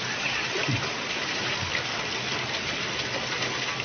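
Steady rain falling on wet, puddled ground: an even, unbroken hiss.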